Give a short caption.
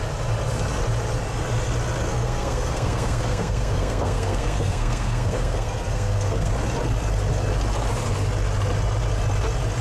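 A Mercedes 4x4 van's engine pulling steadily as it drives over a snowy track, heard from inside the cab as a constant low drone with body and tyre noise over it.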